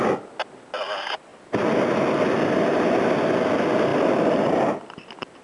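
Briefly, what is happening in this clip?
Hot-air balloon propane burner firing in loud, roaring blasts. A long blast stops suddenly, a short one follows.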